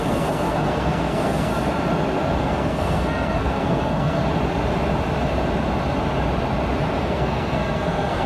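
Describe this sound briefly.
TTC T1 subway cars running along the platform: first a train passing through without stopping.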